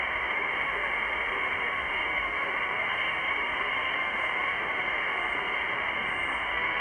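Steady shortwave receiver hiss in upper-sideband mode: band noise from a Malachite DSP SDR tuned to the 20-meter amateur band, with no voice coming through.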